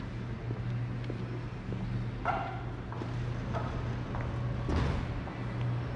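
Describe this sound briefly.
Shopping-street ambience.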